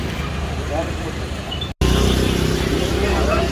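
Street background of low, steady traffic rumble with faint voices of men talking. A little over one and a half seconds in there is an abrupt cut, and the rumble comes back louder.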